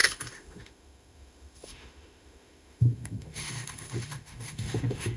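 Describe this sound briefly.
Hands handling a pole-saw chainsaw attachment and a plastic oil bottle: scattered clicks, knocks and scraping of plastic and metal parts.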